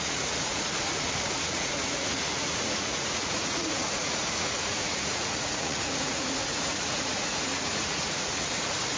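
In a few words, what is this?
floodwater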